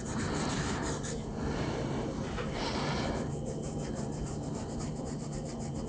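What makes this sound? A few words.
paintbrush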